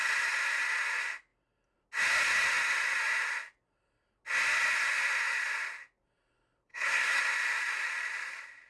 Sound effects > Objects / House appliances
WHSTMisc-Blue Snowball Microphone, CU Acme Windmaster, Jay Whistle Nicholas Judy TDC
An acme windmaster imitating a jay whistle.
acme-windmaster, Blue-brand, Blue-Snowball, imitation, jay, whistle